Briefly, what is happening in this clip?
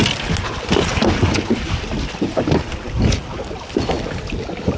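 Low wind rumble on the microphone.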